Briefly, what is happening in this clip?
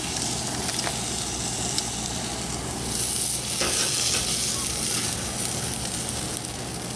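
Chicken leg quarters sizzling as they sear directly over hot lump charcoal on a grill grate, with a few sharp clicks of metal tongs as the pieces are turned and lifted.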